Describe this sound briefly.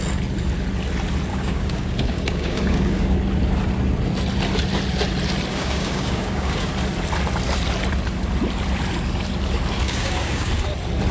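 Wind buffeting the microphone over waves washing against rocks, with a steady low hum underneath.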